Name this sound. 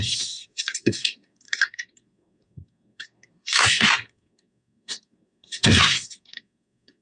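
adhesive tape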